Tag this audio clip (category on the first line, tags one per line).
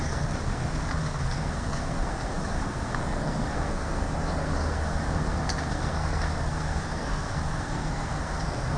Soundscapes > Nature
soundscape
nature
artistic-intervention
Dendrophone
raspberry-pi
alice-holt-forest
modified-soundscape
phenological-recording
field-recording
data-to-sound
weather-data